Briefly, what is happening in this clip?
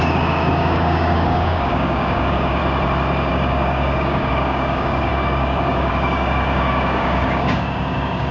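Tractor engine running steadily while it hauls and backs a dump trailer loaded with silage.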